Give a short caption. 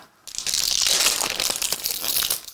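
A foil trading-card pack (2023 Select AFL Legacy) being torn open: a short rip.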